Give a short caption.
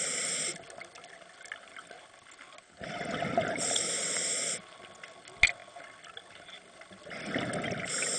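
Scuba diver breathing through a regulator underwater.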